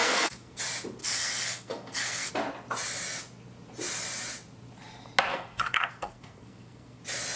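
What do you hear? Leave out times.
Handheld hair dryer blowing steadily.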